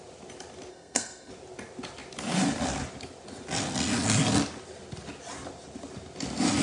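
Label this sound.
zipper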